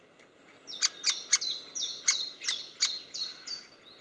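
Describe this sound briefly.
Great spotted woodpecker nestling calling incessantly from the nest hole.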